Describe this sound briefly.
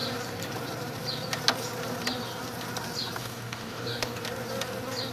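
Honey bees buzzing inside a cardboard box, many wings droning at once, the pitch wavering and swelling as bees fly past the microphone.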